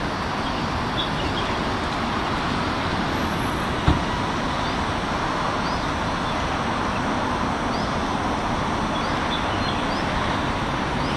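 Steady city street ambience: a wash of traffic noise, with faint high chirps now and then and a single sharp knock about three and a half seconds in. A low engine hum joins near the end.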